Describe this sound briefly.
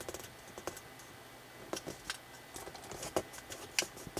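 A sheet of origami colour paper being folded and creased by hand: irregular small crinkles, rustles and taps, with sharper clicks now and then.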